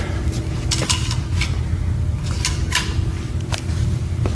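Steady low hum with a faint steady tone, under a scattering of faint, short clicks and taps from a crossbow and shooting gear being handled. No shot is fired.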